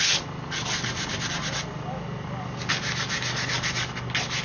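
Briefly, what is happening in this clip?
Dry-loaded crescent stencil brush scrubbing back and forth on the painted surface: a dry, scratchy rubbing in runs of rapid strokes.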